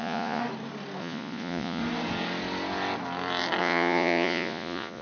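Hill-climb race car engine revving high under hard acceleration, its pitch dropping and climbing again as it shifts gears, loudest about three and a half seconds in.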